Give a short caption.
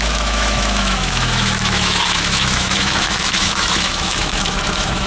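Lowered VW Passat B3 on the move, heard from beside its front wheel: steady engine drone under tyre and wind noise.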